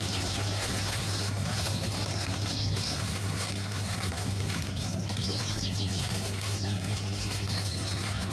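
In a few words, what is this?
plastic wrap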